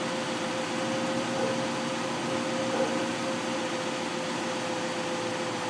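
Freshly swapped engine in a Dodge Neon running steadily at idle, an even mechanical hum with a steady whine over it.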